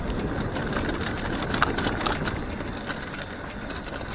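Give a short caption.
Mountain bike riding a dirt and gravel track: wind rumbling on the microphone and tyres crunching over the surface, with small rattles and clicks from the bike.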